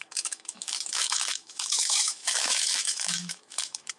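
Clear plastic bags of diamond-painting drills crinkling and rustling as they are handled, in irregular spurts of crackling with short pauses between.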